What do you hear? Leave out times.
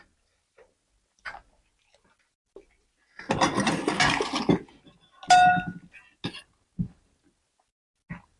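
Stainless steel plates and serving bowls clinking and scraping as food is taken and eaten by hand, with scattered small clicks.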